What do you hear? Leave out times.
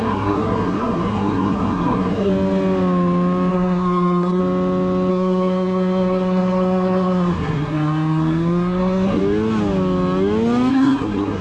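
Arctic Cat M8 snowmobile's two-stroke engine running at a steady pitch.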